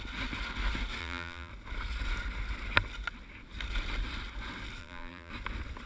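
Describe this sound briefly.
Skis sliding and turning through powder snow, heard from a helmet-mounted camera as an uneven rushing hiss with wind on the microphone and scattered knocks.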